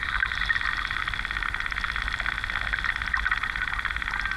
Utena, Lithuania, park river
underwater recordings in city's park
17 September 2015, 11:30